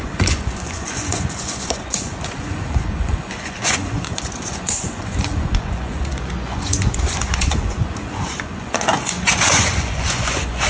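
Cardboard cookie boxes being handled: scattered light taps and scrapes of paperboard, then a stretch of crinkling near the end as an inner tray of foil-wrapped cookie packets is slid out.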